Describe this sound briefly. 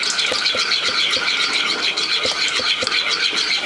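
Metal spoon stirring a thick mayonnaise-and-ketchup sauce in a ceramic bowl, scraping and tapping rapidly and without a break against the bowl's sides.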